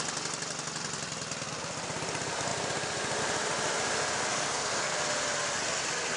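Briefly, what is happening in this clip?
Engines of old Eastern-bloc military vehicles passing at low speed: a sidecar motorcycle and a UAZ jeep.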